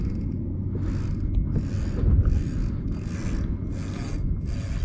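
Fishing reel working under the load of a big hooked tarpon: a run of short mechanical bursts, about one to two a second, over a steady low rumble.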